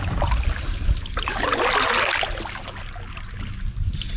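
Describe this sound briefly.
Canoe paddle strokes.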